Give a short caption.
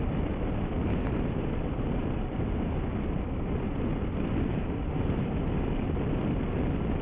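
Kawasaki Versys 650 parallel-twin engine running steadily at highway cruising speed, about 100 km/h, heard with heavy wind noise on the rider's camera microphone.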